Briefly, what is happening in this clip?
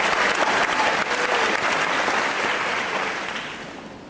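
Audience applauding.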